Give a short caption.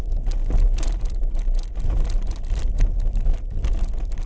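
Opel Kadett E Caravan driving slowly over a snow-covered street, heard from inside the cabin: a steady low rumble of engine and tyres, with a continuous crackle of the tyres on packed snow.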